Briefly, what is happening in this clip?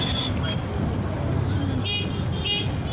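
Street traffic: a steady rumble of engines.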